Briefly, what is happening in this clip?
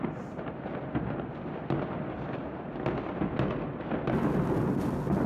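Fireworks going off over a city: a steady crackle and rumble of many distant explosions.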